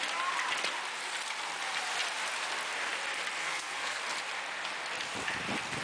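A bunch of road-racing bicycles passing close by on wet asphalt: a steady hiss of tyres on the wet road.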